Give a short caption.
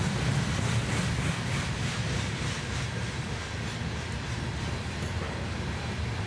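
Mixed freight train's cars (covered hoppers, boxcars, a tank car) rolling past close by, their steel wheels running on the rails in a loud, steady noise that swells and eases slightly as the cars go by.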